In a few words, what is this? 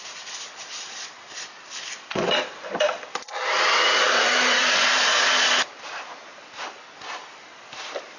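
hair dryer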